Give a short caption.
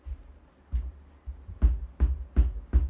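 Fast, continuous typing on a backlit computer keyboard, picked up raw by a USB condenser microphone standing beside it. The dense key clicks carry a low thud beneath them.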